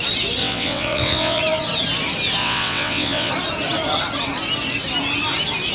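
Many caged oriental magpie-robins (kacer) singing at once, a dense tangle of overlapping chirps, whistles and trills, with voices murmuring underneath.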